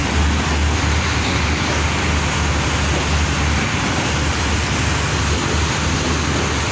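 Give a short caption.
Diesel train's engine running with a steady low throb under a constant rushing noise, heard from the carriage door.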